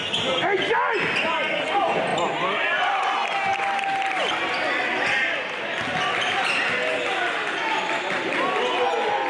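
Live basketball game sound on a hardwood gym floor: a basketball bouncing, sneakers squeaking in many short squeals as players cut and stop, and players' and spectators' voices in a large hall.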